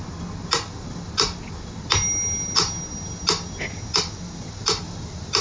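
Mechanical pyramid metronome ticking at a steady beat, a little under one tick a second. Its bell rings twice, on every sixth tick.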